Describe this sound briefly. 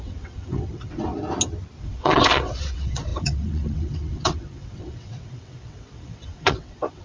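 Scattered clicks and light ticks of hands working on a small M12b model four-stroke gas engine.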